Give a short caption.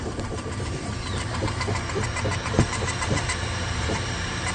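Longer Ray5 10W diode laser engraver starting an engraving job: a steady hum throughout.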